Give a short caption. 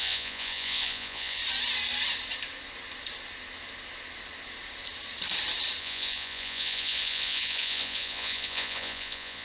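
Timberjack 1470D forestry harvester heard from a distance, its head feeding and delimbing a spruce stem.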